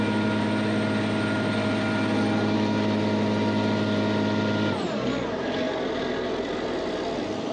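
Heavy farm machinery running, a forage harvester and silage truck: a loud, steady hum of several tones drops in pitch abruptly about five seconds in. After that the running is rougher, with an engine note rising near the end.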